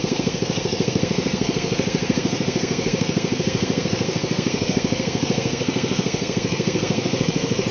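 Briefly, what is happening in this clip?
Band sawmill running steadily, its machinery humming like an engine as the blade saws teak into planks.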